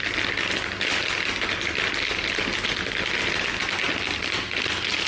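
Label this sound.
plastic bag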